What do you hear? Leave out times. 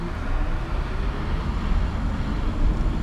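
In-cabin sound of a Toyota Prius pulling away and picking up speed: road and tyre noise with a low rumble builds steadily, and a faint whine rises slowly in pitch.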